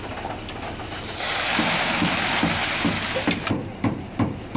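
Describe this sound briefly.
Construction-site background.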